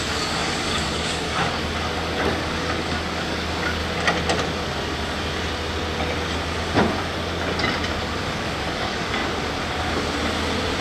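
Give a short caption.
Diesel engine of a crawler excavator running steadily under load as it digs soil, with a few sharp knocks from the bucket.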